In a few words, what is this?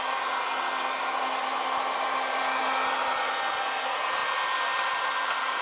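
hair dryer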